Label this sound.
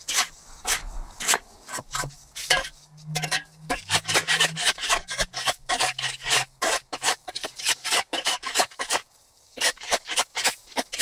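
shovel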